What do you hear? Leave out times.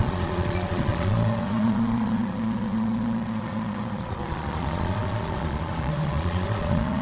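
Armoured military vehicle's engine running close by, its revs rising and falling several times.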